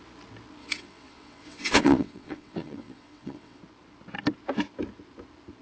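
Sticks and branches of a bald eagle nest cracking and rustling as the eagle moves across it and leaves: a loud cluster of sharp cracks about one and a half seconds in, then a second, shorter run of knocks and rustles a couple of seconds later, over a steady faint hiss.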